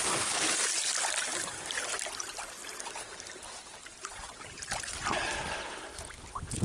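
Water splashing loudly for about two seconds as a big hooked Murray cod thrashes at the surface beside the boat, then quieter sloshing with a couple of sharp knocks near the end.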